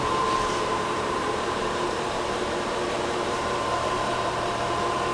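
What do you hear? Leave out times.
Steady fan-like machine hum with a thin, steady whine running through it.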